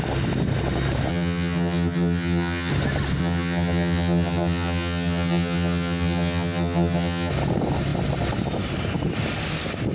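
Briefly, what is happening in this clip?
Motorboat engine running steadily while towing a parasail, with wind over the water.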